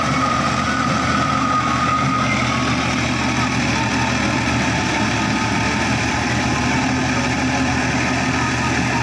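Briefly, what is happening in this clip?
Sonalika tractor's diesel engine running steadily under load while its rear rotavator churns a flooded paddy field to puddle it, a continuous even drone with a steady whine above it.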